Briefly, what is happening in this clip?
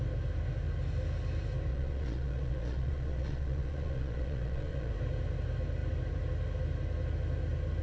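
Edge belt sander running steadily under its own power, a continuous low machine hum and rumble, with a few faint light clicks.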